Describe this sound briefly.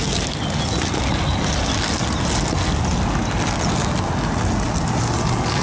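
Steady rain falling, an even hiss with fine patter.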